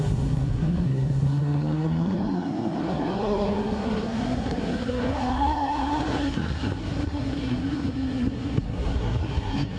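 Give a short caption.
Kawasaki ZX-10R's inline-four engine heard from on board, its revs rising and falling in three long sweeps.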